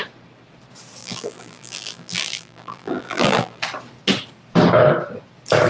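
A string of short, irregular rustles and knocks from things being handled in a kitchen.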